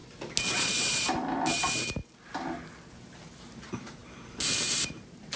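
Electrocautery unit fired in two bursts on a fresh surgical wound, each a hissing buzz with a steady high tone, the first about a second and a half long and the second shorter near the end: cauterizing the wound to stop bleeding.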